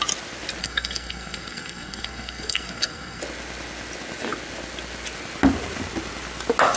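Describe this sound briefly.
Light plastic clicks and taps from handling a plastic gallon water jug and a plastic cup on a tabletop.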